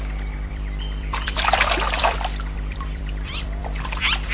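Birds calling: a cluster of high calls about one and a half seconds in, then a few quick falling whistles near the end, over a steady low hum.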